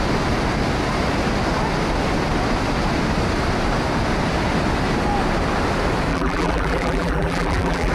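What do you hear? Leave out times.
Steady rushing of the Iguazu Falls waterfall, a dense even wash of falling water.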